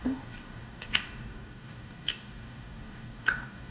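Three short, wet lip smacks of kisses on a forehead, a little over a second apart.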